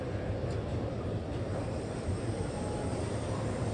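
Steady background din of a large, busy exhibition hall: a constant low rumble with a hazy murmur above it and no distinct events.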